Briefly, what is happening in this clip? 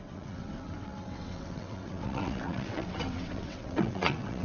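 Cat tracked excavator's diesel engine running steadily while its hydraulic rock breaker hammers into rock.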